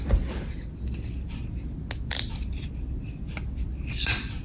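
Scissors making a few short, spaced-out snips; the sharpest and loudest one comes near the end.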